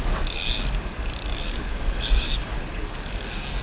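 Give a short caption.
A fly reel's click drag buzzing in several separate spurts as a hooked steelhead pulls line off, over low wind rumble on the microphone.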